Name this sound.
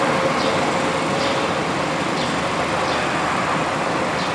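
train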